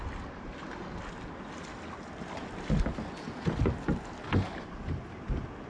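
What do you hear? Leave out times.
Wind and water noise on a small fishing boat at sea, with a run of irregular knocks and thumps.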